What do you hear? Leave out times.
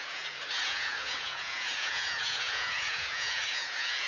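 Large grey-headed gull colony calling.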